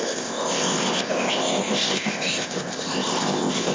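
Radio-controlled monster trucks racing side by side across a dirt track: their motors and drivetrains run hard while the big tyres churn the dirt.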